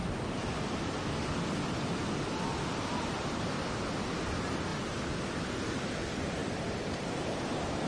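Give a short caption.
Ocean surf breaking and washing up a sandy beach.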